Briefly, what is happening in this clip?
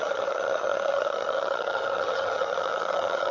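Radio-controlled model Fendt tractor driving. Its drive gives a steady whine that drifts slightly up and down in pitch, with a few short breaks.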